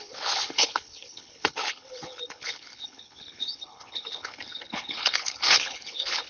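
Footsteps crunching over dry fallen leaves and brittle ground, with an uneven run of crackles that is loudest near the start and again about four and a half to five and a half seconds in. Small birds chirp faintly in the background.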